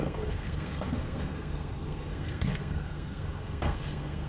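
Scattered knocks and clicks of objects being handled, the loudest about two and a half seconds in, over a steady low hum.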